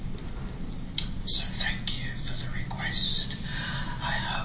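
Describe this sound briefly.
A man whispering softly into a microphone, ASMR-style, in short breathy phrases.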